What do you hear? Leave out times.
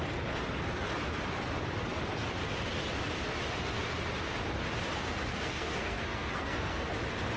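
Freight cars of a passing Norfolk Southern train rolling by on the rails: a steady rumble of steel wheels on track.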